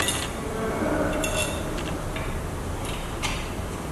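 A few light clicks and taps as a density meter's measuring bracket is handled and set onto the weighing pan, over a steady low hum.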